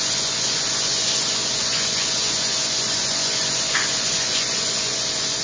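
Shower running: a steady hiss of water spraying.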